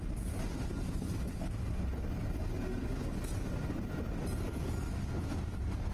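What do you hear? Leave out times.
Intermodal freight train's double-stack well cars and trailer cars rolling slowly past: a steady heavy rumble of steel wheels on rail.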